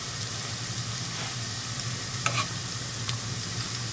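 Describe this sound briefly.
Chopped onions and garlic sizzling steadily as they sauté in a pan, softening over the heat.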